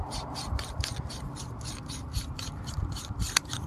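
Threaded metal cap of a OneTigris waterproof capsule being unscrewed by hand. The threads make a faint rasping in a quick series of short strokes, and a sharper click comes near the end.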